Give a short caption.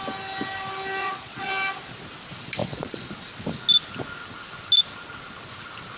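Distant approaching express train behind a WAP-7 electric locomotive: a faint running noise that slowly grows louder.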